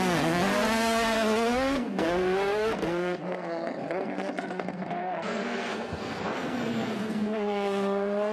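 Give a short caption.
Hillclimb race car engines revving hard under full throttle, with the pitch climbing and falling as they shift up through the gears and drop back under braking, over a run of cuts between different cars.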